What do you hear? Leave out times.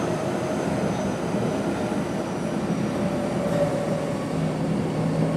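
Osaka Metro 23 series subway train with Mitsubishi GTO-VVVF traction equipment running between stations, heard aboard.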